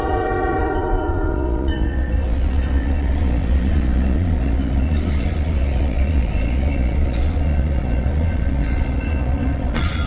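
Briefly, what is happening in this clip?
CN freight train's diesel locomotives running by with a steady heavy rumble while the multi-tone air horn sounds four blasts, three shorter ones and a last long one, the pattern used for a grade crossing. After the horn, the engines and wheels rumble on as the train passes close by.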